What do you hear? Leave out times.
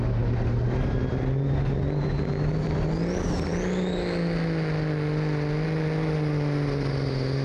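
Pulling truck's engine revving hard and held at high revs under load as it drags the sled.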